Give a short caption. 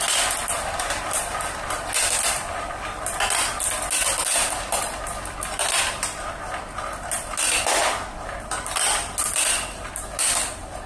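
Glass marbles rolling and clacking through a plastic building-block marble run, swirling around the plastic funnels and knocking against each other in the tracks.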